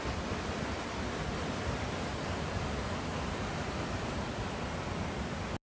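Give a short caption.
River water rushing over rocks at a waterfall, a steady rush of water.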